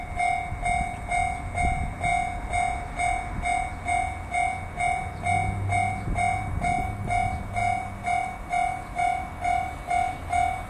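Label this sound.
freight train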